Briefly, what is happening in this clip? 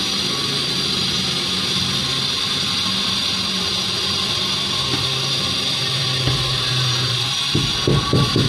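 Rapid taps of a hammer on a freshly laid ceramic floor tile, bedding it into the mortar: a run of taps, a quieter gap.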